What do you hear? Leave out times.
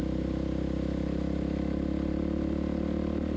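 2016 Suzuki DRZ400SM's single-cylinder four-stroke engine running at a steady cruise.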